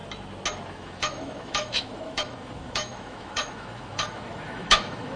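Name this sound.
hammer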